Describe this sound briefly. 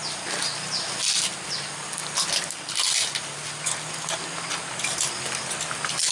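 Eating by hand from a shared spread: irregular sharp crunches and clicks of crisp fried food being broken and chewed, over a low steady hum.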